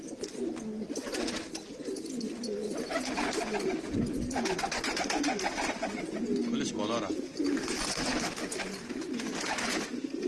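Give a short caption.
A flock of domestic pigeons of Afghan breeds cooing without a break, many low wavering coos overlapping.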